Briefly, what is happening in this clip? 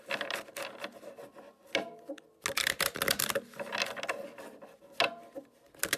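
Romance Angels oracle cards being shuffled by hand, overhand.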